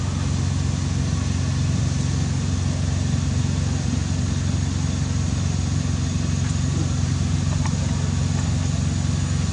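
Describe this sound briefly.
A steady low drone, like an engine idling, holding an even pitch and level with no change.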